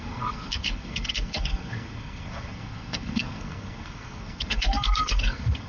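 Computer keyboard keystrokes, faint and scattered, with a quick run of keys about four seconds in as a short word is typed.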